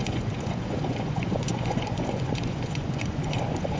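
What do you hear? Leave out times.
Underwater reef ambience picked up by a submerged camera.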